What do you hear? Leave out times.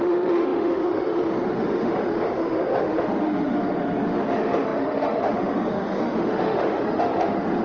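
Kintetsu 21000 series Urban Liner plus express train pulling out and accelerating past along the platform. Its running tone climbs in pitch as it gathers speed.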